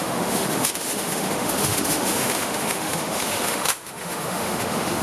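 Steady wind noise rushing over the microphone outdoors, dropping away briefly about three and a half seconds in.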